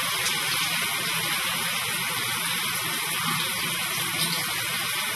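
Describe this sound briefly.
Water running steadily from a low-flow Roadrunner shower head into a shower stall, an even hiss that does not change.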